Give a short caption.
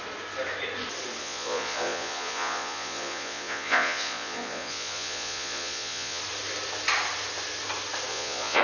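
A steady sizzling hiss from a hot tray of freshly syruped pistachio baklava, starting and stopping abruptly.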